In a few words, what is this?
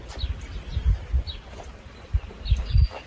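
birds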